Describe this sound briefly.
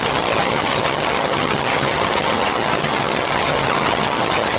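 Waterfall: water pouring over rock ledges and splashing into a pool, a steady, even rush that does not let up.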